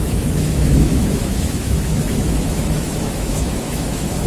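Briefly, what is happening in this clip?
Heavy rain falling steadily through a thunderstorm.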